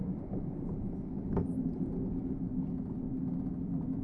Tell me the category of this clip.
Soundscapes > Urban